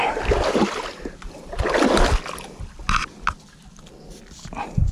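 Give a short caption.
Water splashing and sloshing in two stretches.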